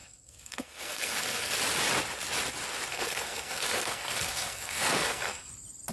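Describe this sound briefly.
Machete chopping into a banana plant's soft trunk.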